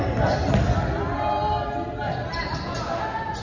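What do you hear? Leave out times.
A basketball game in a gym: the ball bouncing on the hardwood floor.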